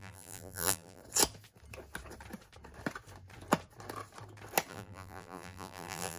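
A small cardboard blind-box carton being opened by hand: its seal is broken and the paperboard flaps are pulled open, with scraping and rustling and several sharp clicks of card snapping.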